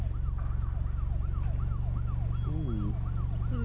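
Siren in a fast rising-and-falling yelp, about three cycles a second, holding a steady level over a low hum.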